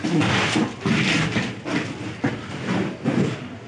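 Plastic wrapping and bubble wrap on a parcel crinkling and rustling in irregular bursts as hands press and handle it.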